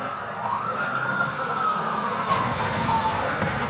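A siren rises quickly in pitch, then falls slowly, over a steady low rumble.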